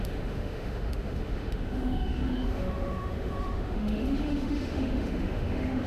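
Airport terminal hall ambience: a steady low rumble with faint distant voices.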